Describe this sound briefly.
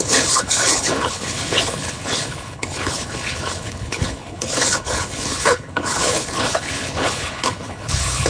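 A metal spatula stirs and scrapes hog plum chutney around a kadai, with frequent clacks against the pan over a steady sizzling hiss as freshly added sugar cooks into the sauce.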